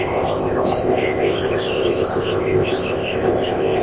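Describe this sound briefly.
Many short, high bird chirps and calls from several birds, scattered throughout, over a steady low hum.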